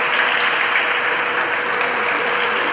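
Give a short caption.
Audience applauding.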